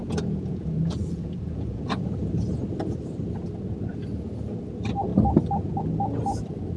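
Land Rover engine running steadily at low speed, heard from inside the cabin while reversing. About two thirds of the way in, the parking sensor gives a quick run of short beeps, about five a second, for just over a second. A few scattered clicks are heard as well.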